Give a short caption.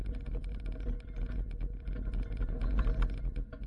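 Pickup truck driving slowly over a rough dirt yard towing an empty flatbed car trailer.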